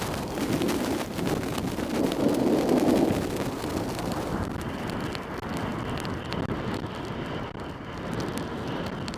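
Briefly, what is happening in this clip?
Skis sliding and scraping over packed snow while skiing downhill, with wind rushing over the microphone.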